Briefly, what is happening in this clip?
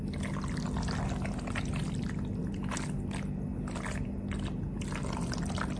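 Penne in a thick creamy sauce being stirred and turned with a silicone spatula in a pot: irregular wet squelches and sloshes, over a steady low hum.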